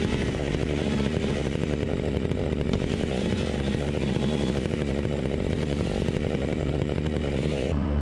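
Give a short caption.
Two-stroke chainsaw cutting the face notch into a large Douglas fir at full throttle, its pitch sagging and recovering under load.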